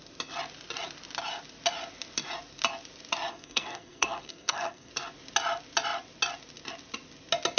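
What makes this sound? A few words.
frying pan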